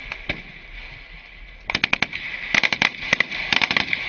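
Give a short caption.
Gunfire in a firefight.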